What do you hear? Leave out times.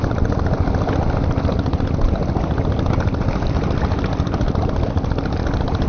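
Steady low rumbling noise of wind on the microphone, with water lapping at a stone shore.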